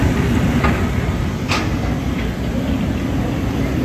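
Steam locomotive heard at close range: steam hissing from a jet beside the driving wheels, over a low steady hum. A sharp metallic click comes about one and a half seconds in.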